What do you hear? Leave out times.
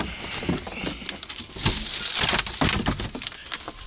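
Irregular knocks, bumps and rustles of someone moving about a boat's cockpit and opening the cabin door.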